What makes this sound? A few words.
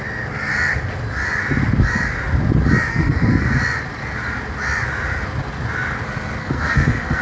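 crow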